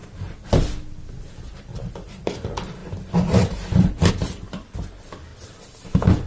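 A knife cutting the seal of a cardboard phone box, with rubbing and handling of the box on a wooden table. Several sharp knocks come through it, the loudest about two-thirds of the way in.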